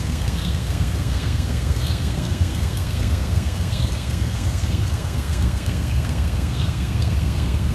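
Outdoor ambience: a steady low rumble with a short high chirp every second or two, from a bird calling repeatedly.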